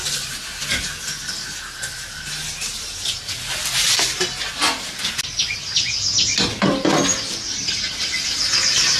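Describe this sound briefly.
Birds chirping steadily in the background, with a handful of louder clatters and splashes from a stainless steel pot and bowl of water being handled.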